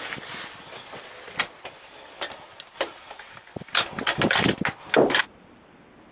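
Close clicks and rattles of gear being handled near the microphone, scattered at first and then a loud clattering run for about a second and a half, cutting off abruptly.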